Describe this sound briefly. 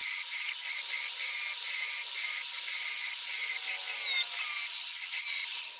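Electric angle grinder grinding down the brazing on the repaired cast-iron lathe tailstock. The disc makes a loud, steady hiss on the metal, and the motor's whine wavers up and down under load.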